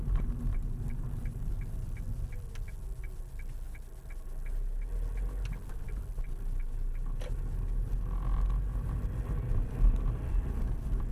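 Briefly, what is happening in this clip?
Car driving along a road, heard from inside the cabin: a steady rumble of engine and tyre noise.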